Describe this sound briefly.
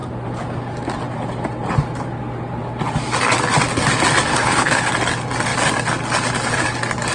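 Cardboard cereal box and its plastic inner bag being handled and opened: rustling and crinkling in spells.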